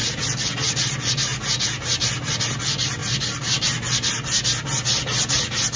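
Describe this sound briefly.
Hand sanding block rubbing over a 20-gauge sheet-metal fender panel in quick, even back-and-forth strokes.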